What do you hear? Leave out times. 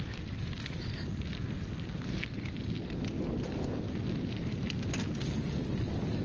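Wind buffeting the microphone of a camcorder carried on a moving bicycle: a steady low rumble, with a few faint clicks.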